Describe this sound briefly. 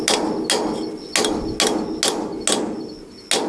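Hand hammer striking steel tubing on an anvil in cold forging: many sharp metal blows, mostly in quick runs of several strikes, with a ringing tone hanging after them.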